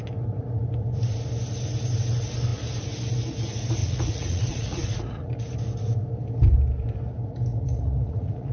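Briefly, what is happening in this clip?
Air compressor running with a steady low hum while an Iwata airbrush sprays paint in two long hissing passes.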